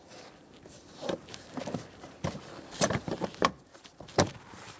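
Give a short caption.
Plastic lower dash panel being swung up and pushed into its mounting clips: a series of light plastic knocks and clicks with handling rustle.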